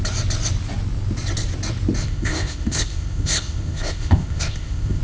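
Marker pen writing on paper: a run of short, scratchy strokes as letters are written, over a low steady hum.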